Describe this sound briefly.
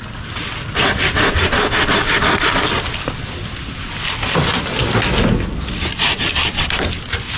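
Hand saw cutting through a dead birch limb in three bouts of quick back-and-forth strokes, with short pauses between them.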